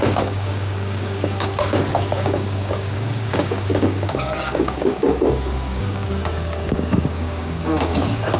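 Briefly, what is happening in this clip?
Vegetables sizzling in a frying pan as they are stirred and tossed, with a utensil knocking against the pan many times at irregular intervals.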